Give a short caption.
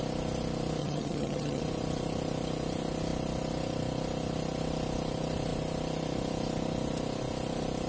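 Small gasoline engine on an outrigger fishing boat idling steadily: a constant, even hum that does not change speed.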